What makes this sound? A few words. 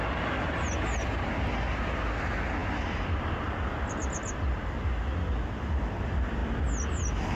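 traffic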